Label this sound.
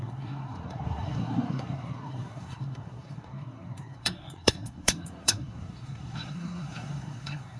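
hand tools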